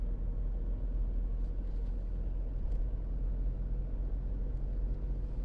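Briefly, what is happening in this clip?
Car driving on the road, heard from inside the cabin: a steady low rumble of engine and tyres, with a faint engine hum.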